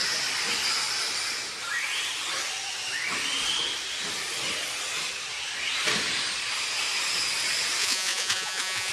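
1/8-scale electric off-road buggies racing: high-pitched electric motor whines rising and falling as the cars accelerate and brake, over a steady hiss of tyres and drivetrains on dirt. Two sharp knocks, one at the start and one about six seconds in.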